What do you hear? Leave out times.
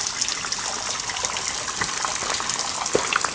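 Water trickling and dripping: a steady hiss of running water with many small drip ticks and a few louder taps.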